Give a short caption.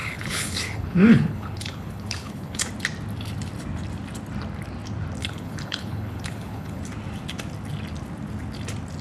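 Close-up mukbang eating sounds: biting and chewing lechon rib meat off the bone, with wet mouth smacks and scattered sharp clicks, over a steady low hum.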